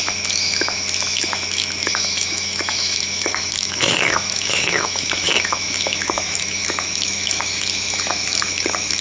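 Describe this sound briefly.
ASMR mouth sounds made close to the microphone: a steady stream of small wet clicks and smacks.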